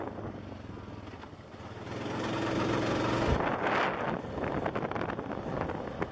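Wind buffeting the microphone of a moving ATV, rising and falling in gusts, with the ATV's engine running underneath. The engine's steady hum comes through plainly for a moment about one and a half to three and a half seconds in, when the wind eases.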